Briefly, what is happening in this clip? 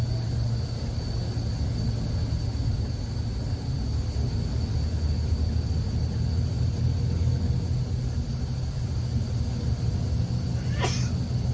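Steady low road and engine rumble heard inside a moving vehicle's cabin.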